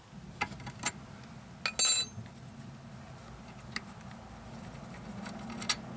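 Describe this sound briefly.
Scattered small clicks and metallic clinks of a brake bleed screw and its cover being handled and removed by hand.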